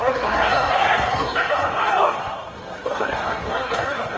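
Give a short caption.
Floorball game play in a large sports hall: sticks striking and the plastic ball clacking off sticks and boards again and again, with voices calling across the court.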